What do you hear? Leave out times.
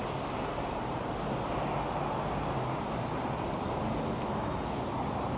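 Busy city street ambience: a steady wash of road traffic with a low engine hum.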